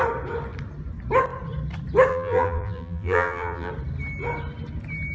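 Irish wolfhounds barking in play, a string of about six or seven short, uneven barks with the loudest near the middle.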